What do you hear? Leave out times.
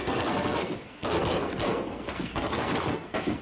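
Sustained small-arms fire: many rifle shots overlapping in rapid, uneven succession, with bursts of automatic fire.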